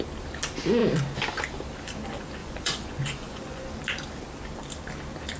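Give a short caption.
Close-up chewing of king crab meat: soft wet mouth sounds with scattered sharp clicks and smacks.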